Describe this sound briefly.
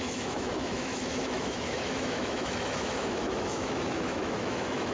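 Freight train cars (boxcars, covered hoppers and tank cars) rolling steadily past, with a continuous rumble of steel wheels on the rails and clicking over the rail joints.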